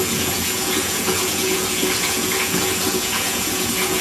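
Bathtub tap running steadily, water pouring into the filling tub.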